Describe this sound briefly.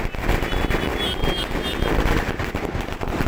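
A long string of firecrackers going off on the ground: a continuous, rapid crackle of bangs that never lets up.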